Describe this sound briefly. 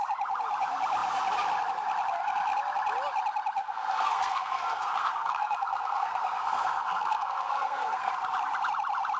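Several police SUV sirens sounding together: a loud, continuous, fast-warbling yelp.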